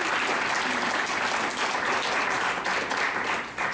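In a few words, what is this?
applause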